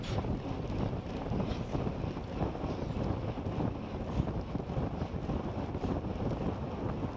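Heavy wind rushing and buffeting over the microphone of a camera on a road bike sprinting at about 50 km/h, a loud, unsteady rumble.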